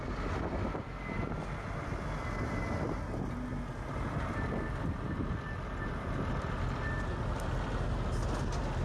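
Diesel engine of a flatbed recovery lorry running as it drives past, a steady low rumble.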